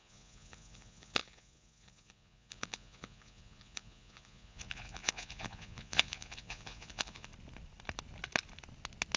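Wood campfire crackling, with scattered sharp pops that come more often from about halfway through, over a low rumble.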